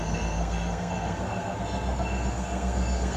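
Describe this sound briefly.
CN SD70M-2 diesel locomotive running as it slowly moves a long freight train.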